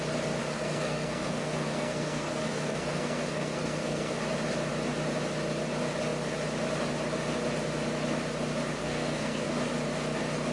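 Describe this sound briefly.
SEM Model 2-SSD solid-state disintegrator running steadily with a constant hum. Its shredder and filtration system are on together.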